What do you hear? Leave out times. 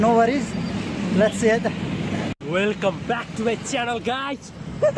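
Men talking over the steady noise of street traffic.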